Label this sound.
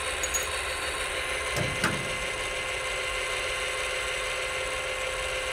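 electric motor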